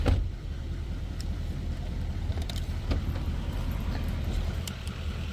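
Pickup truck engine idling with a steady low rumble. A single knock comes about half a second in, and a few light clicks follow later.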